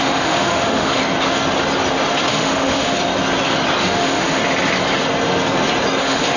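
Steady outdoor city background: a constant hum of distant traffic and machinery, with a few light knocks near the start.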